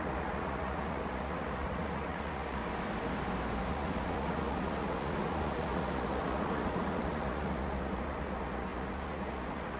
正義休閒漁業區, Jinhu Township - At the beach
Sound of the waves, At the beach
Zoom H2n MS+XY
福建省, Mainland - Taiwan Border, 3 November 2014, ~17:00